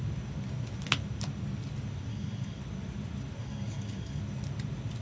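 A few light clicks and taps over a steady low hum. The sharpest click comes about a second in, and more follow near four seconds.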